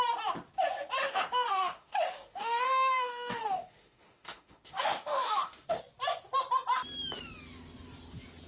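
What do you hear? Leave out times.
A baby laughing hard in repeated high belly laughs.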